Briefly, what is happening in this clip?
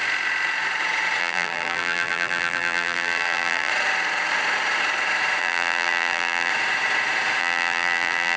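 Mini wood lathe running while a flat turning chisel cuts into a spinning wooden spindle: a steady whine with a cutting hiss.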